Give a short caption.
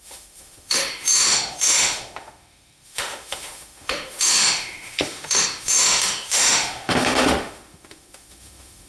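Sharp metal-on-metal strikes with a high ringing tone as a tool is worked against the rusted, seized screws in a Honda XR100 engine case. They come in three groups.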